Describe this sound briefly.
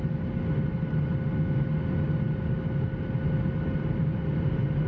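Steady jet airliner cabin noise.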